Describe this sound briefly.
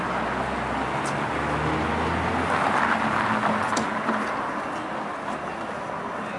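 Downtown street ambience: car traffic moving along the street, with passers-by talking in the background.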